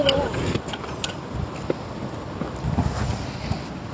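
A miniature pony eating hay from a plastic tub: soft rustling and crunching with scattered small clicks. A brief voice is heard right at the start.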